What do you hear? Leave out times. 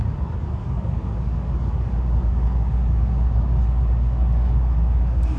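Shinkansen train running, heard from inside the passenger car as a steady low rumble as it approaches a station.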